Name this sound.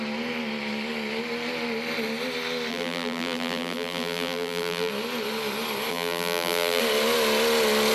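diesel engine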